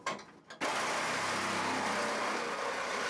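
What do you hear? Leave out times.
A few light knocks as the saw is set in place.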